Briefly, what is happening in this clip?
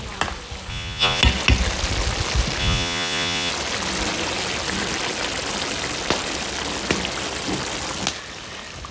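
Metal scraping and knocking on a wide metal cauldron as the lid is handled and a spatula stirs minced meat and onions.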